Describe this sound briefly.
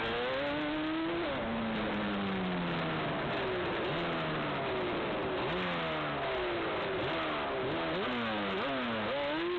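Stock Yamaha Banshee ATV's twin-cylinder two-stroke engine running hard at speed, over a constant rush of wind noise.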